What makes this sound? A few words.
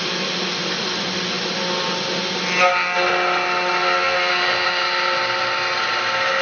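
CNC router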